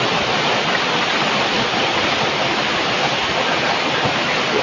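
Small waterfall splashing down rock into a pool, a steady rushing of falling water.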